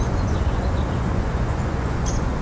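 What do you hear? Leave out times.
Outdoor ambience: a steady low rumble of wind on the microphone, with a few faint, brief bird chirps.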